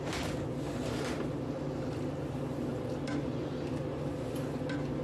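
Macaroni being stirred in a pot of boiling water, the utensil clinking against the pot twice, about three and five seconds in, over a steady hum.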